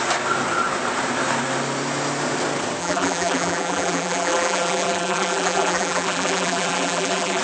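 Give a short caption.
Alfa Romeo 155 Turbo race car's engine running at speed, heard inside the cabin together with loud road and wind noise, its pitch rising and falling gently.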